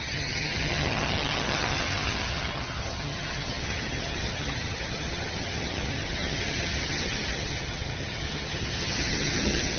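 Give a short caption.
Small surf waves washing up on a sand beach.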